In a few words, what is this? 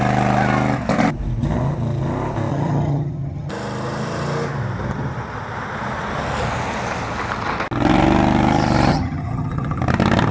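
engine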